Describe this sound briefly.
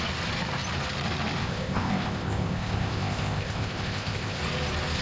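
Heavy equipment engine running steadily under working load, with a whine over it that wavers in pitch.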